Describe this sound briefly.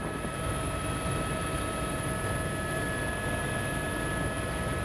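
Helicopter in flight heard from inside the cabin: a steady high turbine whine over a constant low rotor rumble.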